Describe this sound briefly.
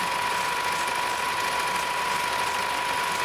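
A steady machine drone, engine-like, with a constant high whine that holds unchanged throughout.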